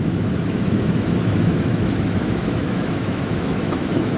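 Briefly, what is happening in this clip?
Thunder rolling in a long, continuous rumble over steady rain.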